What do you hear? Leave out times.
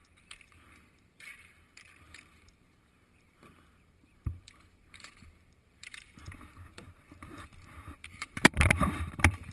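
Roller hockey on a concrete rink: inline skate wheels rolling and scraping.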